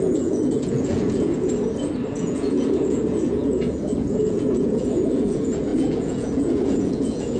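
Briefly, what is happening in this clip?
A flock of domestic fancy pigeons cooing continuously, many low coos overlapping into a steady chorus.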